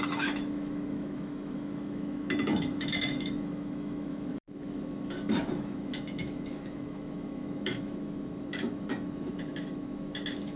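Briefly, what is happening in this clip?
Ceramic dinner plates and a glass pot lid being set into a dishwasher's plastic-coated wire racks: scattered clinks and knocks of dishes against the rack and each other, over a steady low hum.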